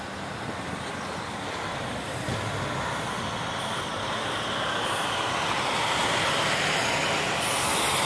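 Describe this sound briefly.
Motorcade of SUVs, police cars and fire-rescue trucks driving past at speed.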